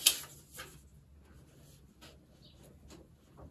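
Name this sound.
paper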